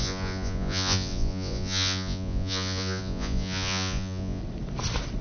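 Gloved fingertips gently brushing and pressing against the microphone, making a series of faint, soft rustles at uneven intervals.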